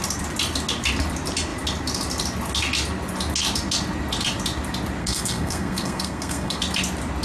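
Water trickling from a kitchen faucet into the sink, with irregular small splashes and drips.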